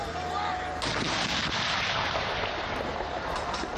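A towed field howitzer firing a ceremonial salute round about a second in: one sharp blast followed by a long echo that dies away over about two seconds.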